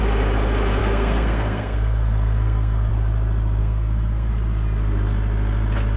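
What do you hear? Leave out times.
Kubota compact tractor's diesel engine running steadily, close to the microphone.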